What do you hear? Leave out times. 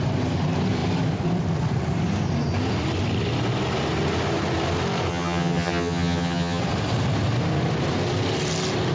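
Several demolition derby cars' engines running and revving hard, pitch rising and falling.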